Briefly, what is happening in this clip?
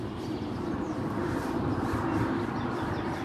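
Steady outdoor background noise: a low rumble under a soft hiss, with no clear single event.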